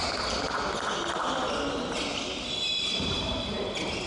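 Basketball game sounds on a gym's hardwood court: a few sharp knocks of the ball bouncing and scattered claps in the first second or so, then faint high squeaks of sneakers on the floor.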